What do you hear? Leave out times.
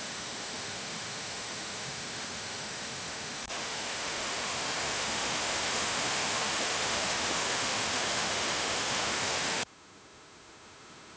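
Waterfall: a steady rush of water falling and splashing over rock.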